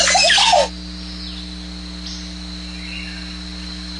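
A dense burst of chirping jungle bird calls that lasts about a second, followed by a faint steady hum.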